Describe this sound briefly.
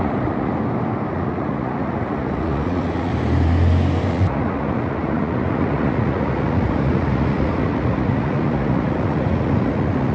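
Steady city road traffic: cars driving past close by, their engine hum swelling now and then over a constant rush of traffic noise.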